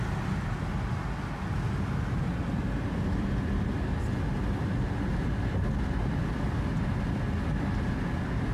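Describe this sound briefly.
Steady road noise inside a moving car's cabin at highway speed: a low, even rumble of tyres and engine.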